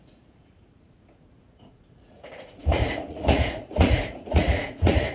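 Suzuki DR-Z125 four-stroke single being kickstarted, a quick run of about six kicks about half a second apart after a pause of a few seconds. The engine turns over without catching.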